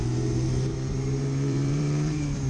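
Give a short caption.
Mutt Mongrel motorcycle's single-cylinder engine running at road speed while riding, its note holding steady and climbing a little.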